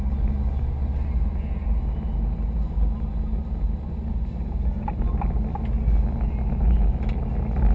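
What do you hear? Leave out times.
Low, steady drone inside the cabin of a 2011 Subaru STI driving at about 40 mph with the windows closed: engine and road noise mixed with the A/C running.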